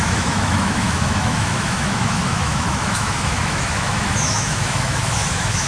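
Steady low rumble of outdoor background noise, with a few brief faint high chirps about two-thirds of the way through.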